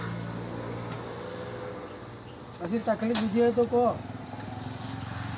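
A steady low hum runs throughout, with a person's voice speaking briefly about two and a half seconds in.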